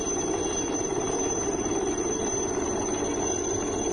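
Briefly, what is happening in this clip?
Helicopter hovering low overhead: a loud, constant rush of rotor and engine noise with a steady high-pitched turbine whine on top.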